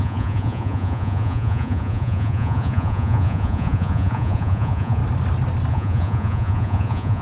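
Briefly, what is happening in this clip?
Steady trickle of running water over a low, even hum, with no distinct events.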